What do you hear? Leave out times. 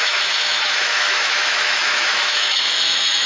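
Angle grinder with a cut-off wheel cutting through a steel bar: a loud, steady grinding hiss that shifts a few times as the wheel bites and eases.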